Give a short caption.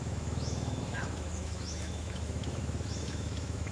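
Outdoor animal ambience.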